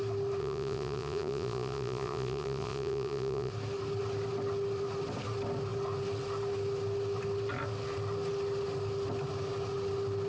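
Boat under way on the water: steady rushing wind and water noise with a constant droning hum that holds one pitch throughout.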